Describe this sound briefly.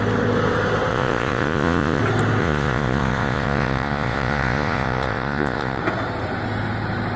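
JCB wheeled excavator's diesel engine running steadily with a deep hum, fading gradually as the machine moves away.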